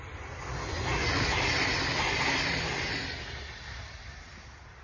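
Three-car V/Line VLocity diesel multiple unit passing close at speed: the rush of its wheels and engines swells to a peak about two seconds in, then fades as it moves away.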